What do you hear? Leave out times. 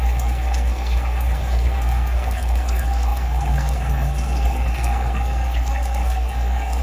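Steady trickling and bubbling water from aquarium filtration over a constant low hum, unchanging throughout.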